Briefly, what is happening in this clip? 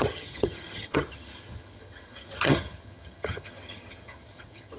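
A plastic measuring cup scooping oat flour and tapping against a wooden mixing bowl: scattered knocks and clatters, with quiet stretches between.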